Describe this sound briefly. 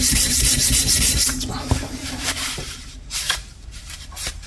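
A Dnepr 650 tappet being lapped by hand on sandpaper over a flat steel plate: quick, even back-and-forth scraping strokes that resurface the worn tappet face.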